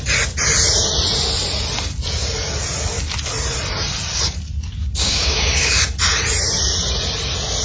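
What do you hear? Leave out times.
3M Super 77 aerosol spray adhesive hissing from the can as it coats a panel with contact cement.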